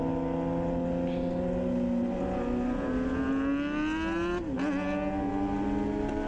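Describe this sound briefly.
Suzuki GSX-R 750's inline-four engine pulling at freeway speed.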